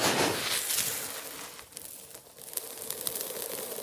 SAND POUR
Grabbing sand and pourring it on a pile of sand. Close perspective
pour, sable, pouring, sand, texture, grain, grabbing